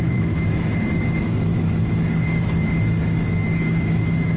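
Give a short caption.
Jet airliner engine noise heard from inside the passenger cabin: a steady, loud drone with a low hum and a higher whine.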